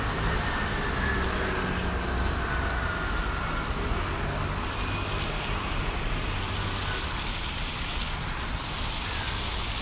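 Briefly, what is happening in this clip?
Wind rumbling on the microphone over a steady outdoor rush.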